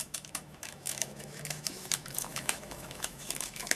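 Irregular crinkles and small clicks of a clear plastic sleeve being handled around a rolled-up diamond-painting canvas as a thin band is put around it.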